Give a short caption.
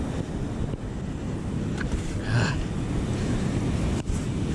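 Steady wind buffeting the microphone over the wash of rough surf.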